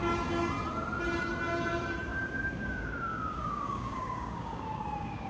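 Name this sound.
siren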